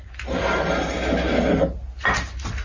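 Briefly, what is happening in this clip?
Homemade metal lathe's carriage and cross-slide being worked by hand: irregular steel-on-steel scraping and rubbing as it slides along the bed, broken by sharp clanks and knocks.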